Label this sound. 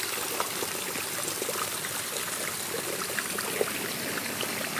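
waterfall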